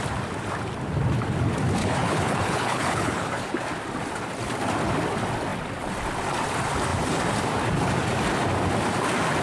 Russia, The White Sea - The White Sea, The Karelia shore
The White Sea, The Karelia shore. The recording was made during a trip to shore the White Sea.
Запись сделана во время путешествия по берегу Белого моря. Карельский берег.
Recorded on Zoom H4n
Republic of Karelia, Russia, 22 June 2012, 09:00